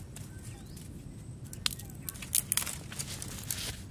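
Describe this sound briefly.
Dry sticks snapped by hand.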